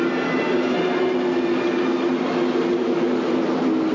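A steady, even drone of several sustained low tones over a rumbling hiss, mechanical in character.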